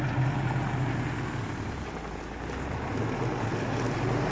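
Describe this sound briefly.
Mitsubishi Pajero engine running as it tows a boat trailer.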